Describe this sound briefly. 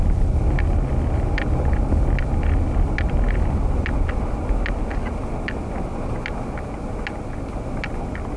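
Car driving in slow traffic, heard from inside the cabin.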